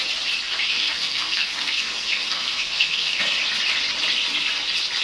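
Food frying in hot oil in a pan: a steady sizzle with a few faint pops.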